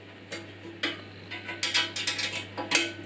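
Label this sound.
metal parts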